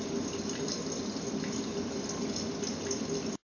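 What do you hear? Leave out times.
Kitchen tap running steadily, the stream splashing over hands and a small fish into a stainless steel sink.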